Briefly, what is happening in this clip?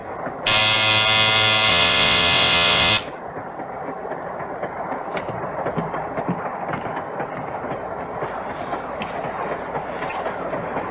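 A passenger train running, heard from inside the car as a steady rumble with faint rail clicks.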